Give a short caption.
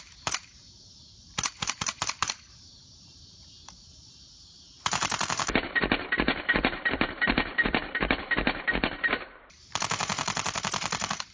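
Daytona Gun gas-powered airsoft AK firing: a few single shots and short bursts.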